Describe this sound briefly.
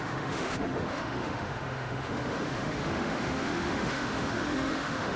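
Off-road dirt bike engine running hard, its pitch rising and falling as the throttle opens and closes over a bumpy dirt track, heard close up from an onboard camera.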